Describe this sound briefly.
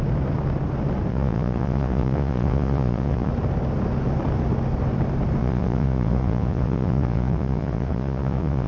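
Motorcycle engine running at road speed under wind and road noise.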